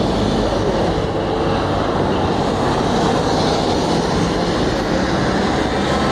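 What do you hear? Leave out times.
Steady noise of road vehicles driving past: engines and tyres of a convoy of pickup trucks, an SUV and a van.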